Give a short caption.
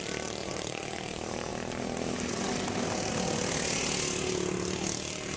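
Several racing lawn mowers' small engines buzzing together as they lap a dirt track, their pitch rising and falling as they speed up, slow for the turns and pass by.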